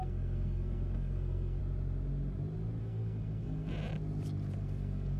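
A 2013 Chevy Malibu engine idles just after start-up, heard from inside the cabin. The idle settles lower about two and a half seconds in, and it runs smoothly on its new ignition coil and spark plugs, no longer misfiring. A steady warning tone cuts off right at the start, and there is a brief rustle around four seconds in.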